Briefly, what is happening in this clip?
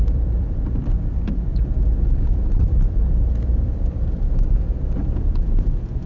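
A moving car's engine and road noise heard inside the cabin: a loud, steady low rumble with scattered small clicks.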